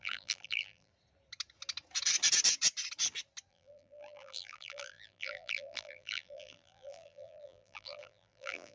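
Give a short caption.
Budgerigars chattering and warbling: irregular bursts of fast chirps and squawks.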